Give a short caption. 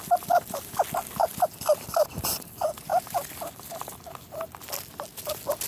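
Rabbit noises: scattered short squeaks and clicks.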